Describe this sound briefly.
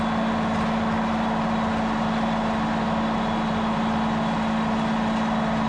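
John Deere 7810 tractor's diesel engine running steadily under load, pulling a five-bottom moldboard plow through the field.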